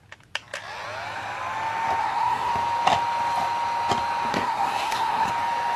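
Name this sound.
heat gun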